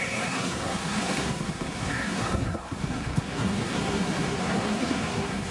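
Strong hurricane wind blowing through trees and buffeting the microphone, a steady loud rush of noise.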